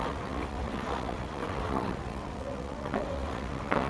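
Damp microfiber cloth being wiped over a white faux-leather sofa arm: soft, quiet rubbing strokes over a steady low hum, with one short click near the end.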